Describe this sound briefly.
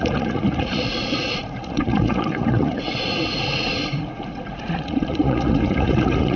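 Scuba diver breathing through a regulator underwater.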